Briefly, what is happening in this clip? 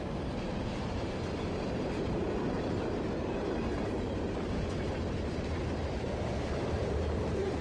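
Freight train cars rolling past, with a steady rumble and clatter of steel wheels on rail.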